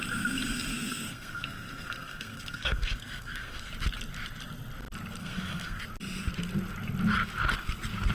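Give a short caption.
Scuba diver breathing through a regulator underwater.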